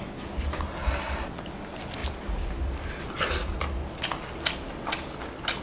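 People eating chicken chap and biryani rice with their hands: chewing and mouth noises, with scattered short clicks and smacks.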